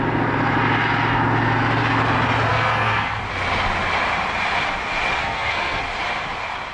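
An engine running with a steady low drone under a rushing noise; the drone drops away about halfway through and the rushing fades out at the end.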